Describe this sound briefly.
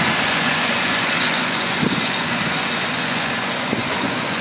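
Steady engine and machinery noise of corn-harvest equipment, a combine harvester working the field and a tractor pulling a grain cart.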